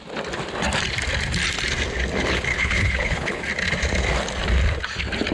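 Dead leaves and brush crackling and rustling as someone pushes on foot through dense bramble undergrowth, with a steady low rumble of microphone buffeting.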